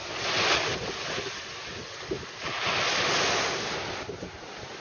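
Small sea waves breaking and washing in at the shore, two surges about two seconds apart, with wind buffeting the microphone underneath.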